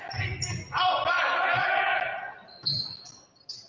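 Indoor volleyball rally: players' voices calling out, a sharp hit of the ball about three seconds in, and short sneaker squeaks on the hardwood gym floor near the end.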